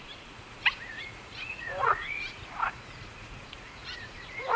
Wyspa Sobieszewska, Gdańsk, Poland - Frogs
Żaby. rec Rafał Kołacki
24 August 2016